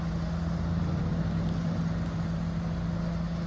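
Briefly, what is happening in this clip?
Off-road 4x4 vehicle's engine running at a steady speed.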